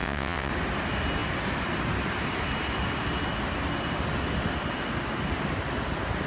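Jet engines of a taxiing Airbus A380 at low taxi power, a steady rushing noise with a faint thin whine in the middle.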